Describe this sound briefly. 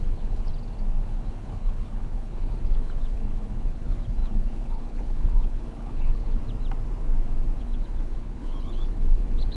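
Outdoor waterside ambience.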